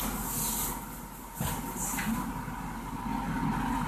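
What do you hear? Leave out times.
Handling noise from a hand-held phone.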